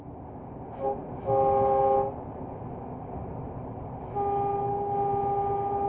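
Horn of an LDE2100 (060-DA) diesel-electric locomotive sounded over the running rumble of the moving locomotive in the cab: a very short toot about a second in, a short blast about one and a half seconds in, then a long blast from about four and a half seconds in that carries on.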